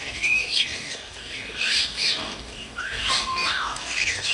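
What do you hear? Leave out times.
A mixed aviary flock of small parrots, mostly budgerigars and cockatiels, chattering, chirping and squawking together.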